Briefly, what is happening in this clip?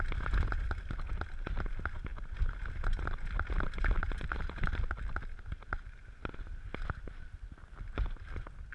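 Mountain bike riding downhill over a rough gravel and dirt trail: tyres crunching on loose stones and the bike rattling over bumps, with wind on the microphone. The rattling comes in louder rough patches and eases on smoother stretches.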